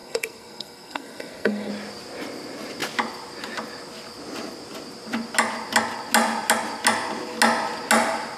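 A pump oil can clicking briefly, then a run of sharp metallic clicks about twice a second, each with a short ring, as the freshly oiled red hand lever on an Ammco 4000 brake lathe's gearbox is worked by hand. Crickets chirp steadily behind.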